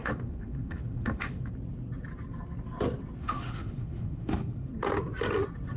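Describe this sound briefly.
Metal lid and filter retention plate of an Aesculap sterilization container being handled and fitted.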